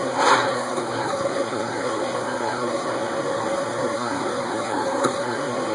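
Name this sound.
hum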